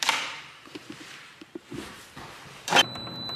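Footsteps and handling noises, then a sharp knock a little before the end as a door is opened into a room. After the knock a faint steady high tone and a low hum start.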